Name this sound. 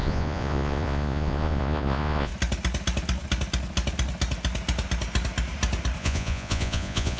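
motorcycle engine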